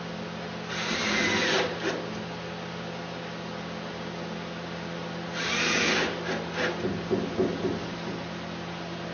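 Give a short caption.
Cordless drill driving number six wood screws through thin plywood batten strips into a wing's plywood skin.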